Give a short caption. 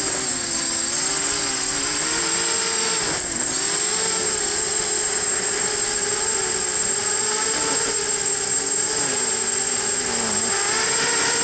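Brushless motors and propellers of an FPV hexacopter whining in flight, the pitch rising and dipping again and again as the throttle changes. A steady high-pitched tone sits above it.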